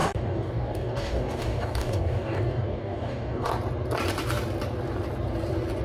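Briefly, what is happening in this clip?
A person biting and chewing a s'more, with a few short crunchy clicks from the graham crackers, over a low steady hum.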